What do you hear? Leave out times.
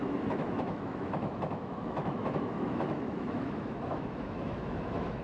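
Nankai electric commuter trains running along the platform: a steady loud rumble of wheels on rails with clatter over the rail joints.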